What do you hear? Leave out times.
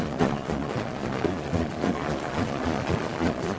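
Lippmann jaw crusher running under load: a steady heavy rumble with constant clattering and knocking of rock being fed through and crushed.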